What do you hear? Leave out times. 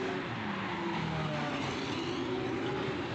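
Sports cars, among them a McLaren, revving and accelerating past one after another, their engine notes rising and falling several times.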